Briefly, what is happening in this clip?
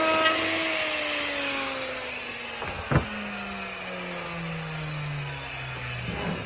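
Handheld electric router running, its whine rising slightly as it comes off the cut.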